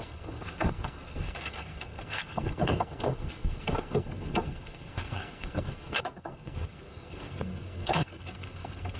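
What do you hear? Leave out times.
Irregular metallic clinks, taps and knocks of steel suspension parts and hand tools being handled at a car's front steering knuckle, as a new tie rod end or ball joint is worked into place.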